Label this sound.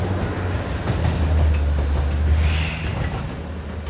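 train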